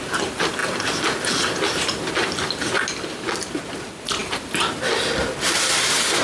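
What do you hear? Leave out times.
Close-up eating sounds: wet chewing of braised kimchi and rice, with many small irregular clicks of chopsticks against ceramic bowls.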